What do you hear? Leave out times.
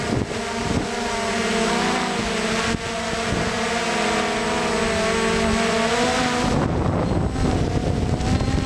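DJI Phantom 1 quadcopter's electric motors and propellers buzzing in flight, heard from the camera on the drone, with wind rushing over the microphone.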